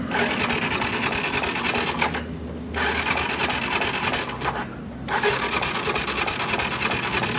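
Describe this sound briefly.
Motor scooter riding through a flooded, muddy road, its wheels churning and spraying the brown water.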